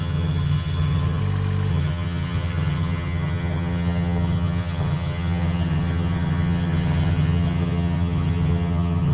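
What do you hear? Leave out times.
Engine of an 83HD+ Arbor Pro spider lift running steadily.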